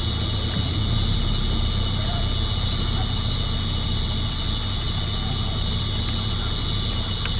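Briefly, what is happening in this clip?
Steady chorus of night insects, crickets trilling at several high pitches, over a low steady hum.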